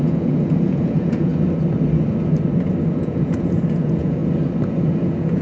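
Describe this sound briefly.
Airliner cabin noise during taxi: the engines run at low power as a steady, even hum, with a few faint clicks now and then.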